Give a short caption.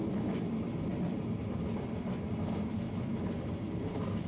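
Ganz-Mavag electric multiple unit running along the line, heard from inside the rear car: a steady rumble with wheels clattering irregularly over rail joints and points.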